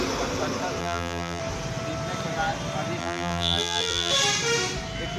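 Street noise of background voices and road traffic with vehicle horns sounding: a short loud blast just after the start and a high-pitched tone about three and a half seconds in.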